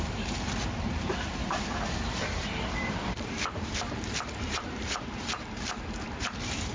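A quick run of sharp knocks, about three to four a second, lasting some three seconds from about halfway in, over a steady low rumble of street traffic.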